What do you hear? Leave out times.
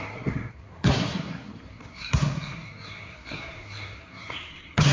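A volleyball being struck in a practice rally.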